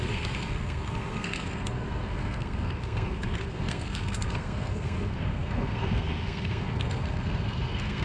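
Wind buffeting the microphone while riding a bicycle, over the steady rolling of tyres on crushed limestone, with scattered small ticks of gravel.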